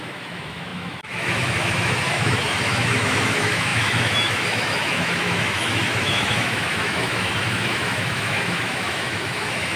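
Steady rushing noise of motorbikes and cars wading through a flooded road, their tyres throwing up water. It gets suddenly louder about a second in and then holds steady.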